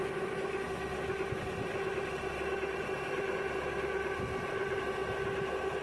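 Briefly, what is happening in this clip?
Case skid steer running at high revs with its hydraulics driving the Bobcat stump-grinder attachment: a steady machine whine over the diesel engine.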